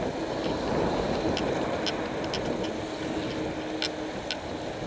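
Riding noise on a road bicycle: a steady rush of wind and tyres on tarmac, with scattered light clicks.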